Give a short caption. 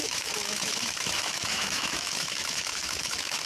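Many paintball markers firing at once, a dense, unbroken crackle of shots.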